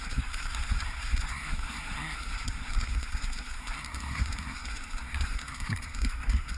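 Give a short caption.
Peter Lynn Comp XR kite buggy rolling over grass, its wheels and frame rattling and knocking, with a heavy rumble of wind on the camera's microphone.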